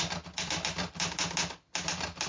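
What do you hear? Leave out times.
Olivetti Lettera 33 portable manual typewriter being typed on.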